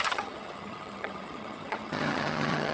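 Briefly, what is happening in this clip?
Empty plastic bottles crackling and cracking as a car tyre rolls onto them and crushes them.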